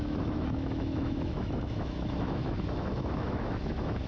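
Wind rushing over an action camera's microphone on a moving Honda scooter, over the scooter's engine running at cruising speed. A steady engine hum fades into the wind noise about one and a half seconds in.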